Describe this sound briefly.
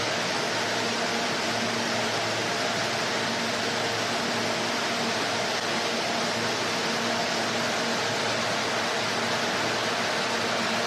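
Food-processing line machinery on a factory floor: a steady rushing noise with a low motor hum.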